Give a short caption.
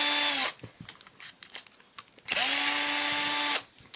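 An old Black & Decker drill turning a Phillips bit to back out the screws holding a cordless drill's plastic gearbox to its motor.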